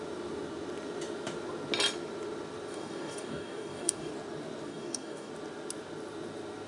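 Small metallic clicks and a short scraping clatter from a steel Singer 241-12 bobbin case being handled while its bobbin thread tension is adjusted: a tiny screwdriver on the tension-spring screw and the bobbin shifting in the case. The loudest scrape comes about two seconds in, then single light clicks about once a second, over a steady low hum.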